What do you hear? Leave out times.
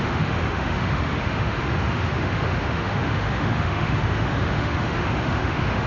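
Steady, even outdoor noise weighted toward a low rumble: the distant hum of city traffic heard from a hilltop lookout.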